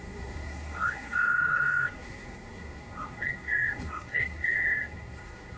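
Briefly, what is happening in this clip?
A person whistling clear notes in short phrases, each one a quick upward slide into a held note, repeated with pauses between.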